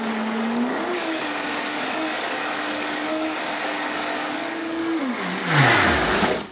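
Vitamix blender motor blending tofu and water: it rises in pitch as it comes up to speed, runs steadily, then is switched off and winds down about five seconds in. A brief burst of noise follows as it stops.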